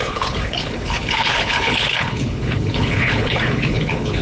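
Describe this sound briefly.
Close-miked chewing of fried fast food.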